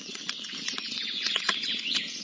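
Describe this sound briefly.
Wood campfire crackling, with frequent sharp snaps from the burning logs, over birds singing in repeated chirping phrases.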